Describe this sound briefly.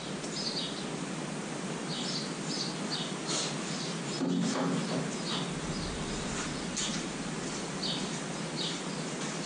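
Small birds chirping over and over in short calls, against steady outdoor ambience.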